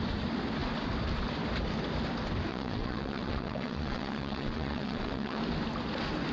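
Wind rumbling on the microphone with a steady background wash, under a faint, steady low hum.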